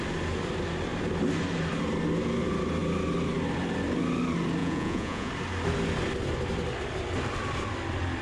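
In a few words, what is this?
dirt bike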